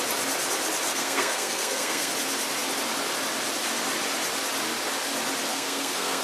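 Steady hiss with the faint scratching of a colouring pen rubbed back and forth on paper in quick small strokes, and one small tick about one and a half seconds in.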